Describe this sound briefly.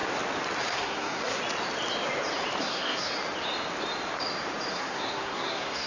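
Small songbirds chirping faintly: repeated short high chirps and trills over a steady background hiss, with a couple of sharp clicks.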